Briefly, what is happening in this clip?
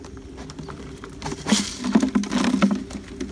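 Rustling, crinkling and knocking of a plastic bottle with trapped birds inside as it is handled and pulled off a PVC-pipe bird trap.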